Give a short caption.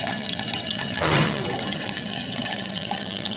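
Water dripping and trickling inside a concealed toilet cistern, with a steady wash of small drips.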